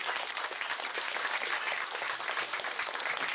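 Audience applauding loudly and steadily, many hands clapping at once, at the close of a speech.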